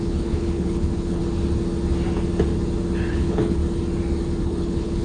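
A steady machine hum with a constant tone over a low rumble, with a couple of light knocks near the end.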